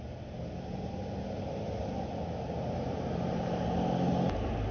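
Engine rumble with a steady low hum, growing louder over about four seconds, then easing off near the end.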